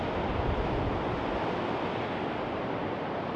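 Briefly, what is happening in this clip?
Sea surf rolling onto a sandy beach, a steady wash.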